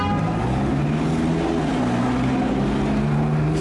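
Mercedes SLR McLaren-based Mansory SLR's supercharged V8 running at low revs as the car rolls slowly past close by, a steady low drone. A car horn cuts off just after the start.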